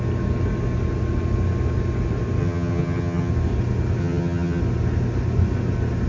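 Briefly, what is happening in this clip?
Steady low hum of running mechanical equipment, with a faint steady tone above it.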